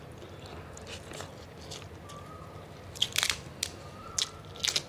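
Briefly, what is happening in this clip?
Close-miked eating of cooked mud crab and tiger prawn: irregular cracking and crunching as shells are bitten and broken, with chewing between.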